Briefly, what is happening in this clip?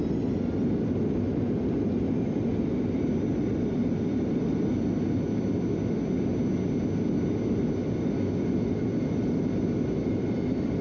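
Boeing 717's rear-mounted Rolls-Royce BR715 turbofan, heard from inside the cabin, spooling up to a loud roar with a rising whine for reverse thrust on the landing rollout. It holds steady.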